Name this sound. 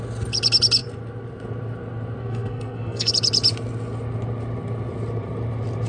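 parrot chick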